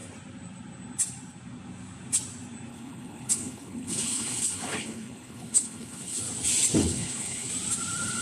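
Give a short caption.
Kitchen towel paper production line running.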